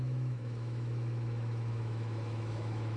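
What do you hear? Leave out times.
John Deere diesel tractor engine pulling a weight-transfer sled under full load, a loud steady drone.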